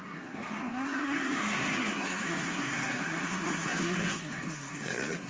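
Motocross bikes racing past, their engines revving hard with the pitch holding, dropping and climbing as the riders work the throttle and shift gears, with a quick rising rev near the end.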